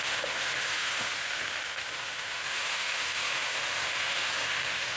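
Onions and tomatoes sizzling in hot oil in a non-stick kadhai as a wooden spoon stirs them, with a few light taps of the spoon. A splash of water goes into the hot oil at the start, and the sizzle is loudest then before easing.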